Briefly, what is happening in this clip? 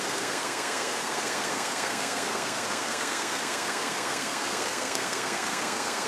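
Shallow forest stream running, a steady, even rush of flowing water.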